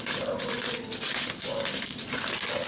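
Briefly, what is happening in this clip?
Crisp paper banknotes being leafed through and counted by hand: a quick run of crinkling, snapping paper rustles.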